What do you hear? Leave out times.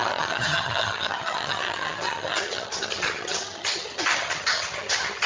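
An audience laughing.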